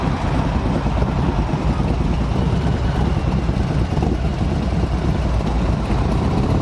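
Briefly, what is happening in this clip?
Loud American car engines, V8s, running and revving.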